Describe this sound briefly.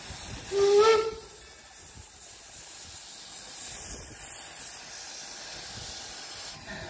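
Steam hissing hard from the open cylinder cocks of narrow-gauge steam locomotive D&RG No. 168, a 4-6-0, as it starts its train.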